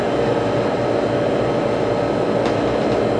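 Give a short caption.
Steady machine hum with several constant tones, holding level throughout, with a few faint light ticks.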